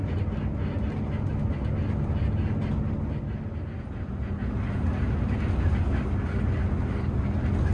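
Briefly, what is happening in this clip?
Bus engine running, heard from inside the passenger cabin as a steady low rumble with road and cabin noise.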